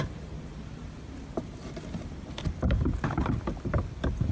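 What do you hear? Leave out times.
Small goat hooves tapping and clattering on wooden boards.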